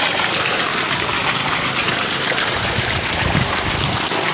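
Steady rush of water flowing in the fish ponds, with a few low thumps from about three seconds in.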